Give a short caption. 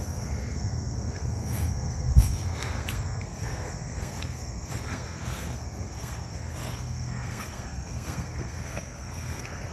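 Insects trilling steadily at a high pitch with an even, rapid pulse, with soft footsteps on grass.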